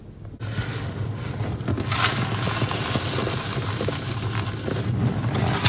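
Rolled oats pouring from a cardboard carton into a saucepan of water, a steady rustling patter that starts about half a second in, with a couple of sharp knocks near the end.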